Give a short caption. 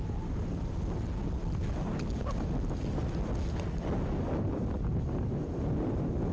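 Loud, steady wind buffeting the microphone, with water rushing and spraying past an inflatable banana boat being towed at speed over the sea.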